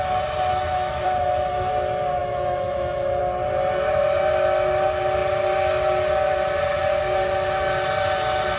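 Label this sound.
steam whistle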